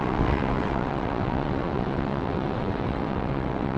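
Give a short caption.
Steady downtown background noise: an even, unbroken rush with a low rumble, such as distant traffic and moving air, with no distinct events.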